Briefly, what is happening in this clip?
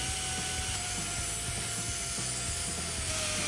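Narrow belt file sander running and grinding the aluminium intake manifold port, a steady high whine over a hiss of abrasion.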